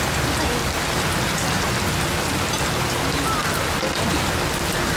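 Offal stew (motsu-ni) simmering in a cast-iron skillet on a grill over charcoal: an even bubbling sizzle with scattered small pops, and a pair of louder pops close together late on.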